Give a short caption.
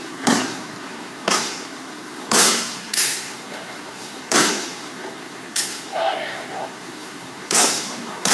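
Practice weapons striking a shield and each other in a sparring exchange: about a dozen sharp, irregularly spaced cracks, each with a short echo.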